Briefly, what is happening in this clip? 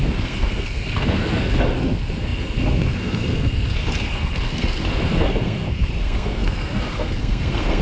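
Wind buffeting an action-camera microphone over the rumble of a Pyga Hyrax mountain bike's tyres rolling fast down a dirt singletrack. Small knocks and rattles from the bike come through the noise.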